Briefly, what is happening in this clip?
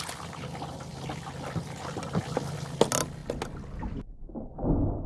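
Push pole working a boat through very shallow water: water trickling and splashing around the pole, with a few sharp knocks, over a steady low hum.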